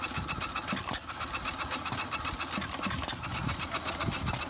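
Vintage hopper-cooled stationary engine running with a rapid, even clatter of clicks and two louder bangs, about a second in and just past three seconds: it fires only every few turns and coasts on its flywheels in between.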